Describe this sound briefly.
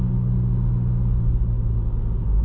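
Toyota Vitz driving on the road: a steady low rumble of road and engine noise, with the engine note rising and falling as the car speeds up and eases off.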